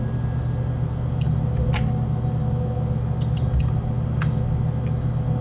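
Scattered clicks of a computer keyboard and mouse, one or two at a time with a quick run of about four clicks in the middle, over a steady low hum.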